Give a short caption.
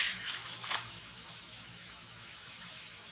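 A steady, high-pitched drone of insects in forest ambience, with a few short sharp chirps and squeaks.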